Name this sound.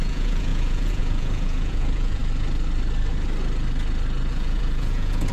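car engine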